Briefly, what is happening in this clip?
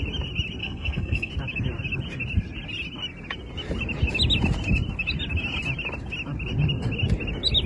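A flock of wading shorebirds calling: a steady, dense high chirring.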